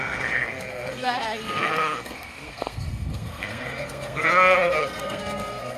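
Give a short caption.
A flock of sheep and lambs bleating: repeated quavering calls at different pitches, several overlapping.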